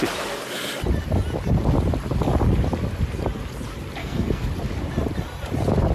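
Wind gusting on the microphone aboard a moving sailboat, with water rushing past the hull. The uneven low rumble of the wind starts about a second in and stays loud throughout.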